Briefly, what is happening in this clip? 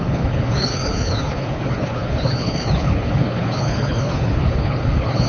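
Young kitten crying.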